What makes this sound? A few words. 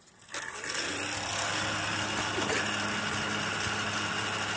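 cloth wiping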